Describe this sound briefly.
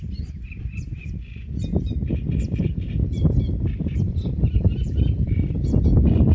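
Many small wetland birds chirping and calling over a low wind rumble on the microphone.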